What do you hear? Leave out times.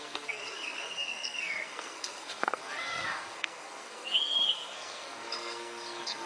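Birds calling: short whistled chirps that glide up and down.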